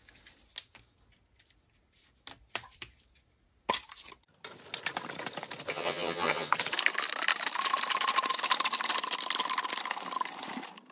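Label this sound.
liquid pouring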